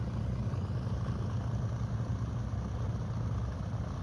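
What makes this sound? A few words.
aircraft engine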